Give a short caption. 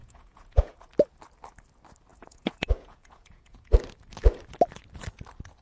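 A rabbit chewing grass close to the microphone: irregular crisp crunching bites and snips.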